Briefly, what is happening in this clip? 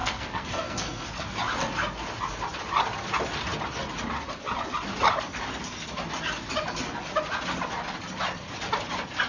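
Caged birds in an aviary room calling and chirping, a dense, irregular mix of short calls.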